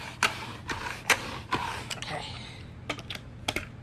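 ChomChom pet-hair roller worked over carpet: irregular sharp plastic clicks from its rolling mechanism and housing, about ten in all.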